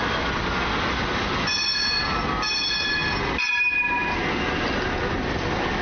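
Tram arriving at the platform, a steady rumble of its wheels and running gear as it rolls past and slows. From about one and a half seconds in, a high shrill tone sounds in two or three stretches for a couple of seconds.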